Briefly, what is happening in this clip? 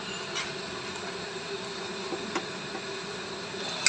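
Electric stand fan's motor humming steadily with a buzzing tone, with a few faint clicks scattered through.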